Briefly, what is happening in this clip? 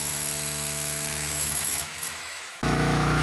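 Electric rotary hammer chiselling through a concrete block wall to open a hole for a duct.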